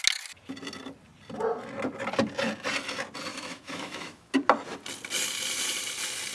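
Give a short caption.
Gloved hands scraping and digging loose rust scale out of a rusted-through pocket in a steel dump truck bed, with many small crackling, rustling clicks as the flakes break up and fall.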